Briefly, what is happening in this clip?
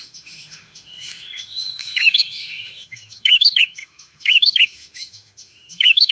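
Tailorbird calling.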